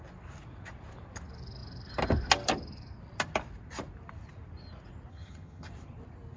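Passenger door of a 1968 Porsche 912 being unlatched and opened: a quick cluster of sharp latch clicks a little over one and a half seconds in, the loudest sound, then a few lighter single clicks about a second later.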